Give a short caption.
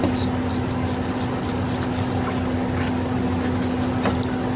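Scissors snipping through t-shirt fabric as the neckline is cut away.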